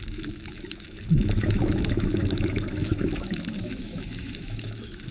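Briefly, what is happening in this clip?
Underwater scuba breathing.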